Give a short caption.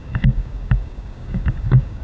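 Irregular knocks and clicks, about a dozen.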